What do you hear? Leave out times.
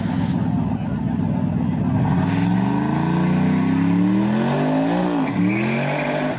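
V8 street-race car doing a burnout.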